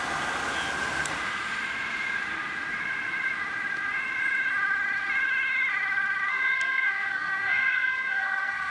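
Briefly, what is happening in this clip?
Dutch ambulance two-tone siren sounding high-low over and over, with a steady high tone running underneath and traffic noise.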